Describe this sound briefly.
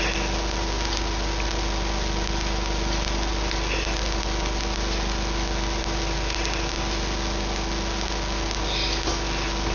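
Steady electrical hum and hiss, with faint clicks scattered throughout.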